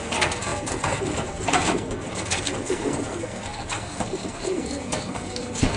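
Racing pigeons cooing in a loft, low and repeated, with scattered sharp clicks and knocks.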